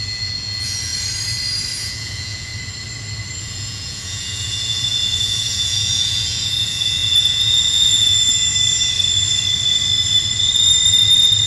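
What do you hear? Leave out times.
Double-stack intermodal container cars rolling past on a sharp curve.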